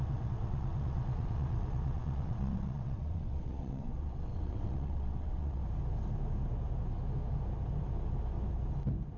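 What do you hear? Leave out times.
Freightliner Cascadia semi-truck's diesel engine pulling at low speed, heard from inside the cab.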